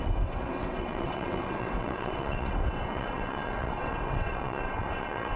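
Light rail train rolling away over a grade crossing while the crossing's warning bells keep ringing, heard as steady high tones. Gusty wind rumbles on the microphone.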